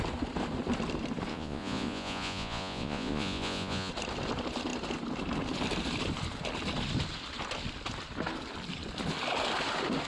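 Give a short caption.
Wind buffeting a GoPro action camera's microphone while an electric mountain bike rides down a rough trail, with tyres on loose ground and the bike knocking and rattling over bumps.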